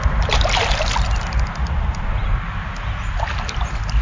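A hooked carp swirling and splashing in shallow water while being played on light tackle: small irregular splashes and drips, busiest in the first second, over a low rumble.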